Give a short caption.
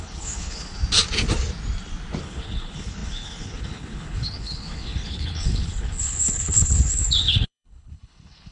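Small woodland birds singing.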